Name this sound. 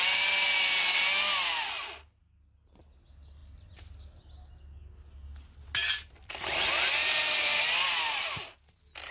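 chainsaw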